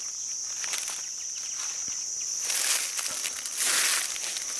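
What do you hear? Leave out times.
Insects droning steadily at a high pitch, with dry fallen leaves crunching and crackling underfoot at irregular intervals.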